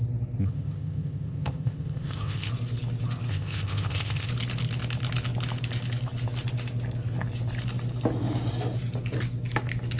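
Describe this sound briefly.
Metal ladle stirring a pot of mung bean soup, with scattered clinks and a few louder knocks against the metal pot, over a steady low hum.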